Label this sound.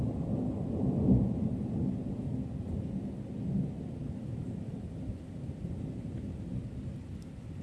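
thunder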